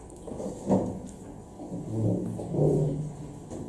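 Low, indistinct voice sounds, like a man murmuring or humming without clear words, after a brief sharp sound about a second in.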